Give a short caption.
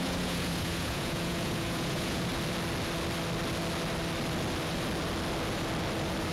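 Heavy wind noise on a motorcycle-mounted camera's microphone at highway speed, with a Suzuki Hayabusa's inline-four engine running steadily underneath, its tone easing slightly lower.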